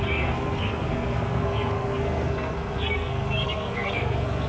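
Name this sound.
bird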